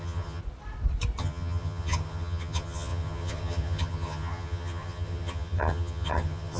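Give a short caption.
Chewing crisp raw green mango: sharp crunches and clicks at irregular intervals, over a low steady rumble.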